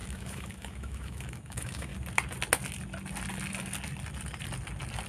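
Thin plastic bags crinkling and rustling as a bag packed with steamed bamboo shoots is handled and tied tight, with a few short crackles near the middle.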